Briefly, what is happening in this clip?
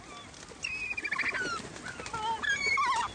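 A flock of gulls calling in short, scattered cries, many birds at once.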